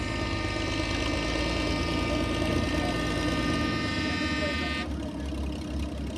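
Antique tractor engine running under load as it pulls a weight sled, a steady low rumble. A high, steady whine of several tones sits over it and cuts off suddenly about five seconds in.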